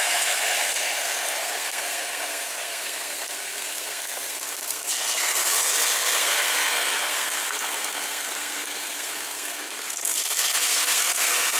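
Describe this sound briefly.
Batter-coated potato balls sizzling as they deep-fry in hot oil. The sizzle flares up each time a fresh ball is dropped in.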